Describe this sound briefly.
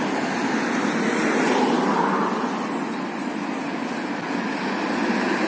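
Road traffic.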